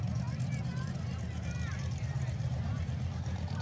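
Steady low engine rumble, with people talking over it.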